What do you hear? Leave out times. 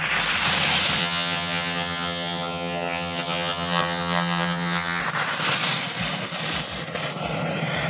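Zameen chakkar ground-spinner firework burning in a dirt pit.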